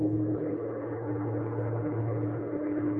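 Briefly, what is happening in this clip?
A 24-inch Paiste Symphonic gong rings in a long, sustained wash of many overlapping tones.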